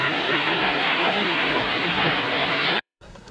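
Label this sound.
river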